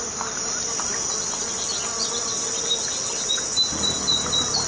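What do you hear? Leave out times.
Steady high-pitched insect buzzing with short high chips over it now and then.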